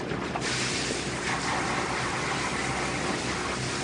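Garden hose spraying water onto a dog during its bath, a steady hiss that starts suddenly about half a second in.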